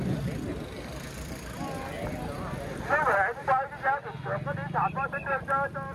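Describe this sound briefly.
A motorbike engine running at low speed, a steady low rumble.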